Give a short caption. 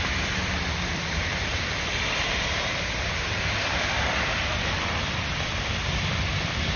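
Steady rushing of rain and floodwater running across a road, over a low rumble of traffic.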